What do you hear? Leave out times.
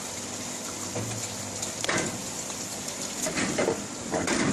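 Steady running noise of EVA sole moulding machinery with a constant high whine, broken by scattered knocks and clatter as the mould is opened and the moulded soles are handled.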